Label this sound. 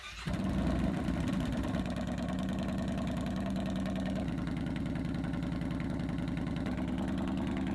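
motorcycle engine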